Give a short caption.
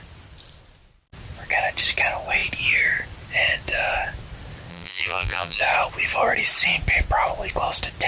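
A man whispering in short phrases.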